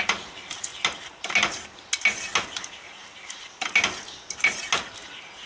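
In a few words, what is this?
spoon stirring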